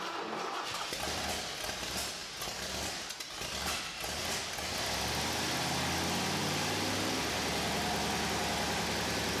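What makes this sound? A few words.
engine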